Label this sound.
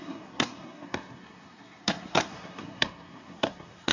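fireworks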